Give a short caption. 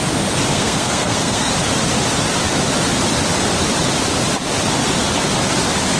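Whitewater river in spate rushing through rapids.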